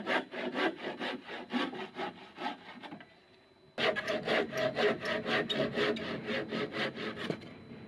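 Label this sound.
hand saw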